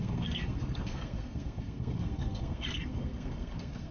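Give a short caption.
Caged budgerigars chirping.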